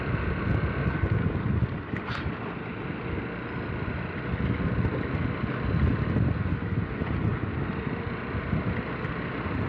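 A motor scooter running along a road while riding, with loud, steady wind rush on the microphone.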